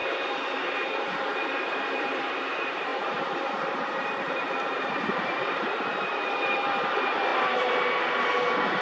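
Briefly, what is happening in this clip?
Diesel construction machinery running steadily during concrete pouring, the concrete pump and truck mixer on a work barge: a continuous engine drone with held whining tones.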